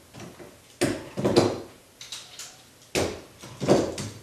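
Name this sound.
clamps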